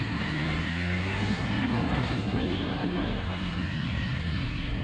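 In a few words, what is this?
motorcycle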